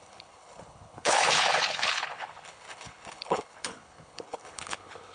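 A single shot from a scoped AR-15-style rifle about a second in, its report trailing off over about a second. A few faint sharp clicks follow near the end.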